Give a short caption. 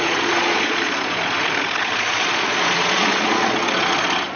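Several demolition derby cars' engines running and revving together, pitch rising and falling as they push and ram, with a few louder hits along the way.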